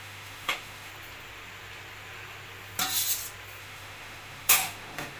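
Stainless steel tongs clinking and scraping against a steel plate and cooking pot as fried pieces are moved into the curry. There are a few sharp metal clinks and a short scrape, the loudest clink about four and a half seconds in, over a low steady hum.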